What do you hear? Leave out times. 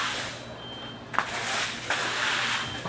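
Crushed ice being pushed and scraped across a wet floor with a long-handled broom, in repeated swishing strokes, with a few sharp knocks. A steady low hum runs underneath.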